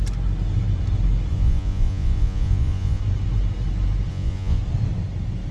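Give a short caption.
Loud, steady low rumble.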